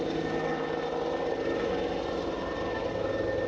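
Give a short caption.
Rescue helicopter in flight: steady rotor and engine sound.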